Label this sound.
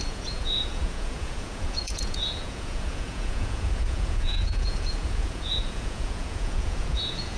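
bird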